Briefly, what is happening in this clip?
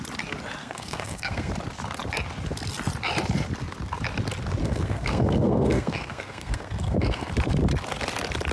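Nordic skate blades scraping and clicking over clear lake ice, with ice poles knocking on the ice in an irregular rhythm.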